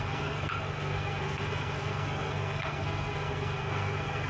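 Green mussels in a shallow sauce simmering and sizzling in a stone-coated frying pan, over a steady low hum. Two sharp clicks come through, one under a second in and one about three seconds in.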